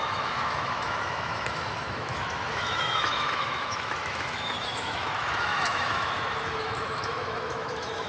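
Indoor volleyball rally in a large hall: a few sharp hits of the ball over a steady, echoing hall din.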